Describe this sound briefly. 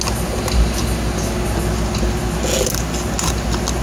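Hands working a paper or tape strip around a tin voice-coil former held in a drill chuck: scattered light clicks and taps, irregular.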